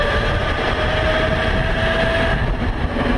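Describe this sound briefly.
Electric go-kart motor whining, its pitch climbing as the kart accelerates and dropping back each time it slows for a corner, over and over, over a steady rush of noise.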